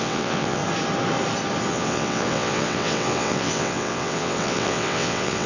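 Hot-rolling rebar mill running: the rolling stands and the glowing steel bar rubbing through the guides and loops make a steady, dense grinding noise with a faint steady hum in it.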